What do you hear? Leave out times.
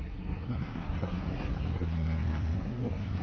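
Off-road vehicle engines (ATVs and side-by-sides) running steadily while driving a muddy trail.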